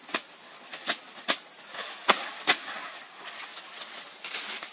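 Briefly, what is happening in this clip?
Steady high-pitched chirring of forest insects.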